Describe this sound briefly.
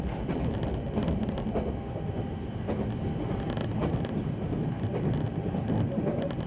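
Steady running noise inside the passenger cabin of a JR Kyushu 883 series electric limited express travelling at speed: an even rumble of wheels on the rails.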